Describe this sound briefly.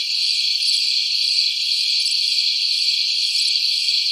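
Steady, high-pitched insect chorus, an unbroken shrill trilling with no lower sounds beneath it.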